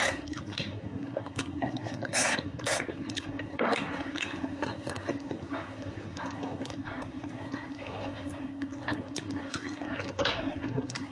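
A man eating mutton curry with rice by hand, close to the microphone: chewing, with wet mouth smacks and clicks coming at an uneven pace.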